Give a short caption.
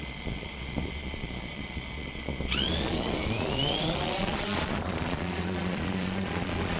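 Quadcopter drone on the ground, heard from a camera mounted on it, with wind noise on the microphone and a faint steady high whine.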